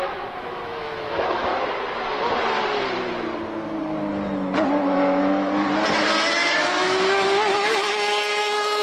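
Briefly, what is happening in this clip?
Porsche 991.2 RSR race car's 4.0-litre flat-six on an open exhaust.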